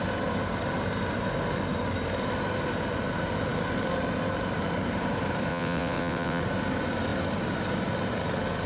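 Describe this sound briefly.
Kubota DC-93 combine harvester's diesel engine running steadily and loud as the machine drives along a road on its rubber tracks, the pitch unchanging.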